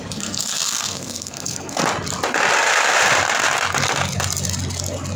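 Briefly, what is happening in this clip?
Small plastic smiley-face and letter beads poured from a plastic bag into a clear plastic box.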